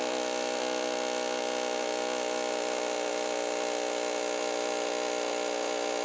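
Pneumatic air hammer running in one continuous steady buzz, driving a pickle fork against a rusted, seized steering ball joint that won't come loose; it stops at the very end.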